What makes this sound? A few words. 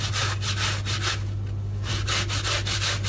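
grater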